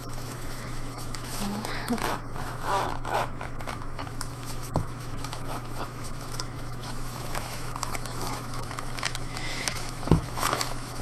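Blood pressure cuff being handled: scattered rustles and short rips of its hook-and-loop fastener, over a steady low hum.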